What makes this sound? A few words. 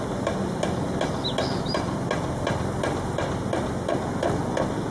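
knocking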